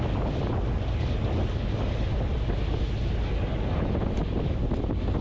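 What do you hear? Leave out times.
Wind buffeting the microphone over the steady rush of water and engine of a passenger ferry under way at sea.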